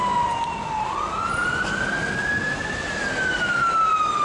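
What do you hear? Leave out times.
Emergency siren on a London Fire Brigade VW Transporter fire investigation van responding.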